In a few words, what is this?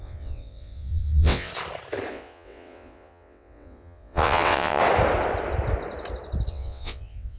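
shotgun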